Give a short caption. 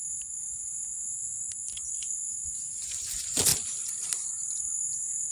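Steady high-pitched chorus of insects in vegetation, with a couple of brief rustles.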